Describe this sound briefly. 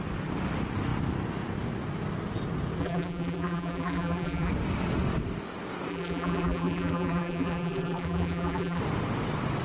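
Jet engines of a Batik Air Airbus A320 running at low power as the airliner rolls along the runway.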